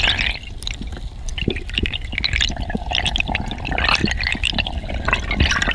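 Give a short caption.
Underwater sound: faint crackling.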